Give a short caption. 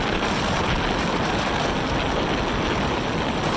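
Jet boat with a 4.8 L LS V8 and a Berkeley jet drive running under way: a steady, dense rush of engine, water and wind noise.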